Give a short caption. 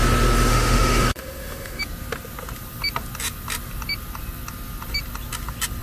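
Inficon D-Tek Stratus refrigerant leak detector ticking slowly and evenly, at its resting rate with no refrigerant detected.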